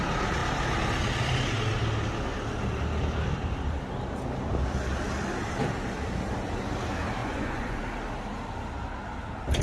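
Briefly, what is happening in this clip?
Cars passing on a city street.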